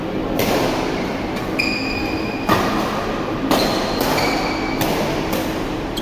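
Badminton rally: racquets strike the shuttlecock in sharp hits about a second apart, with short squeaks from players' shoes on the court floor.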